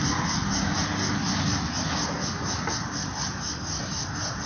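Insects chirping in a fast, even, high pulse, about six or seven pulses a second, with no break.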